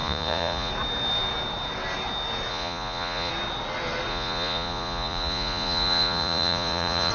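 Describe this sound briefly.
Radio-controlled model airplane's motor whining at a steady high pitch as it flies overhead.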